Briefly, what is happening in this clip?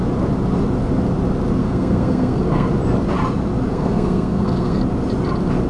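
Steady running rumble of a Taiwan Railway diesel train heard from inside the carriage, with faint scattered clicks and a faint high tone that comes and goes.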